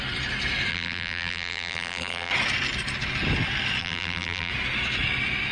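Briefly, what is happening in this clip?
Wind buffeting the microphone in a steady low rumble.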